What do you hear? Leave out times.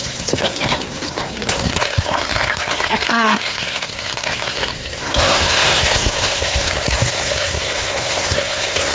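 Vegetables sizzling and frying in hot oil in a wok, stirred with a wooden spatula.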